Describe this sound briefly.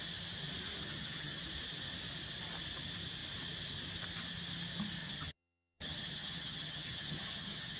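Steady, high-pitched buzzing of an insect chorus that swells and fades in a slow, even pulse.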